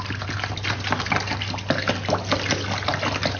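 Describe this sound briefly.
Water poured in a steady stream from a plastic bottle, splashing onto two smartphones lying in open cardboard boxes and filling the boxes.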